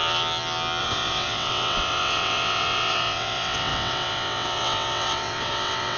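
Electric dog-grooming clippers fitted with a #40 blade running with a steady buzz as they shave hair close to the skin.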